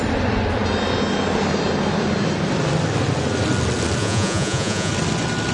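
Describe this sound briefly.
Vintage piston-engined propeller airliner flying low overhead.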